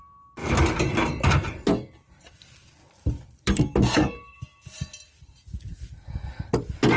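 Metal clanks and thunks in three irregular bursts as an exhaust pipe is worked into the sleeve of a replacement intermediate muffler.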